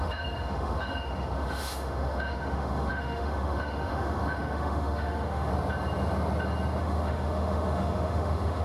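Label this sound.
crossing bell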